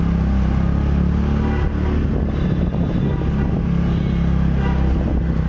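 Engine of a moving motorbike or scooter running steadily, heard from the rider's seat, with wind and road noise over the microphone.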